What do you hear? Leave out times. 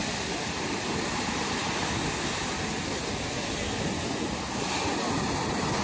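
Surf breaking and washing up a sandy beach, a steady rushing wash, with wind buffeting the microphone in low rumbling gusts.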